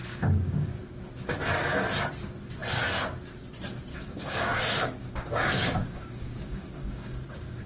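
Stanley No. 7 jointer plane, its sole waxed with beeswax, cutting shavings off the edge of a white ash board in four strokes. There is a knock about half a second in.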